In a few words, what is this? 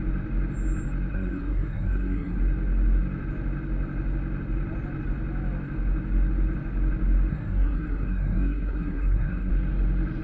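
motorcycle engine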